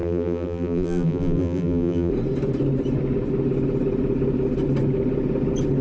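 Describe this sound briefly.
Tractor engine running steadily, heard from inside the cab.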